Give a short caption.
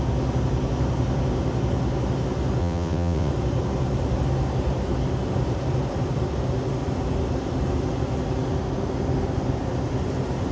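Semi-truck's diesel engine running steadily at cruising speed with tyre and road noise, heard from inside the cab as an even low drone.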